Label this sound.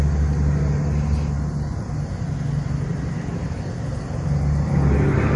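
mechanical hum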